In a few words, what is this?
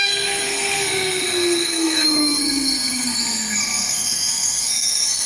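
CNC router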